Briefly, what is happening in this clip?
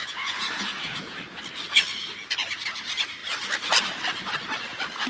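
A large flock of gulls calling together in a dense, continuous chorus of overlapping squawks, in a feeding frenzy over a netted catch of sardines.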